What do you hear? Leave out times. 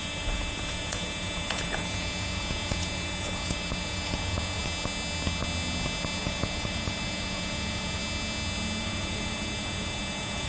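Steady electrical hum and hiss.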